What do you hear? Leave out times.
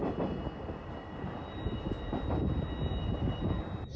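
Train running on rails: a steady rumble with irregular knocks of the wheels over rail joints and a faint steady whine.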